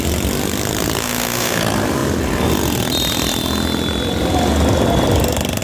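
Motorcycles and scooters passing on a busy road, their engines running together in a loud, steady din. A thin, steady high tone sounds for about two seconds midway.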